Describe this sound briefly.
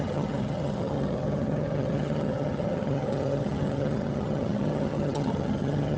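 2006 Bobcat T250 compact track loader working: its diesel engine runs steadily under throttle, with a steady whine whose pitch sags briefly now and then as the machine takes load. A few sharp clanks come early on.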